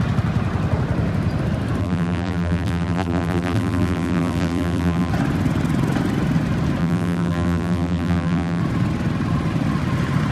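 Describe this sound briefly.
Motorcycle engines running steadily while riding, a low, even drone with road noise.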